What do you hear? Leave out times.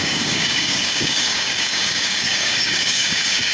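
Narrow-gauge steam locomotive hissing steam as it moves slowly.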